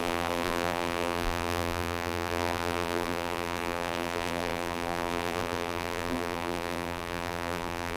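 Sea water washing against a rocky shore, a steady rushing noise.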